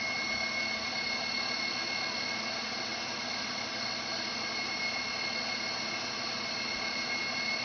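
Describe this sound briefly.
KitchenAid Professional HD stand mixer running steadily, driving its pasta press attachment as it extrudes pasta dough: an even motor whine with a high tone.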